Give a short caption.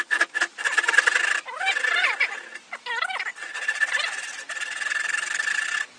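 Hand saw cutting with the grain down the cheek of a wooden tenon, a steady run of rhythmic back-and-forth strokes through the wood.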